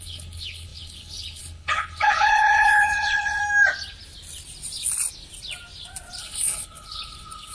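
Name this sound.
chopping wood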